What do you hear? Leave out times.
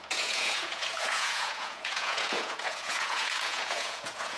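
Brown kraft wrapping paper being cut with scissors and handled: snips and rustles.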